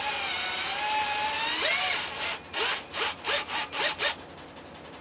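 Mondial cordless drill/driver on its lowest speed setting, its motor whining steadily as it drives a large screw into wood. The pitch sags under load and then rises sharply about two seconds in. It is followed by a run of about seven short motor bursts.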